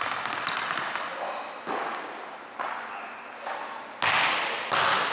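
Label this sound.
basketball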